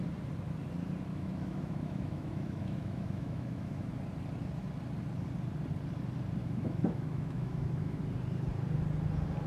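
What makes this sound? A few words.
vehicle engine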